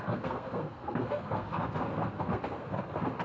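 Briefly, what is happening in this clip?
Pedal boat's paddle wheel churning and splashing water in a dense, irregular patter.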